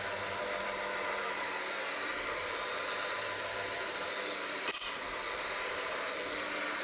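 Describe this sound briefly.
Electric hand mixer running steadily at one speed, its beaters whisking a pale mixture in a stainless steel bowl.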